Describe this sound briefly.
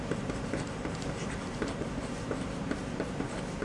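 Staedtler Graphite 760 mechanical pencil's 0.5 mm HB lead writing letters on paper: a run of small taps and scratches, one per pen stroke.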